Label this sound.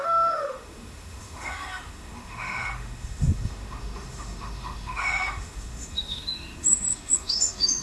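rooster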